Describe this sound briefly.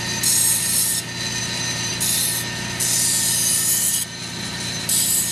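Belt grinder running with a steady hum.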